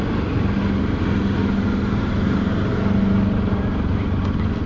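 Steady low mechanical hum with a constant low tone, over rumbling background noise.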